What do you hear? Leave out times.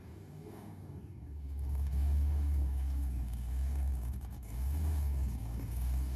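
Cadillac CTS-V drag car's V8 idling at the starting line.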